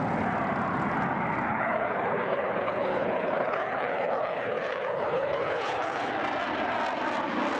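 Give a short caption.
Eurofighter Typhoon's two EJ200 turbofan engines at high thrust as the jet climbs out.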